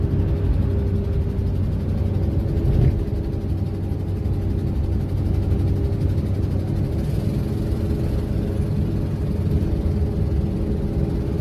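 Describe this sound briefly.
Steady engine drone and low road rumble heard from inside a vehicle's cab as it drives along a snow-covered road, with a faint hum running under it.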